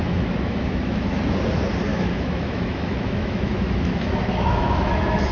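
Steady rumbling background noise of an indoor pool hall, with air-handling hum and water from the pool, echoing off hard tiled surfaces.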